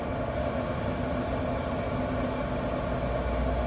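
Steady electric hum of a running pellet grill, its combustion fan motor turning continuously while the grill holds temperature, with a low rumble swelling near the end.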